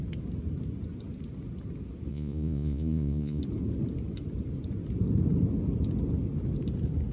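Rolling thunder rumbling low, swelling to its loudest a little past halfway, over steady rain with scattered sharp drops.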